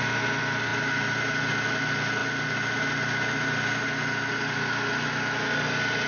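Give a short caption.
Electric motor running steadily and turning a generator under load, a steady high whine over a low hum.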